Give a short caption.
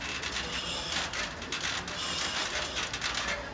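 Boots stepping down the rungs of an aluminium extension ladder, the metal ladder rattling with a run of irregular clicks and knocks.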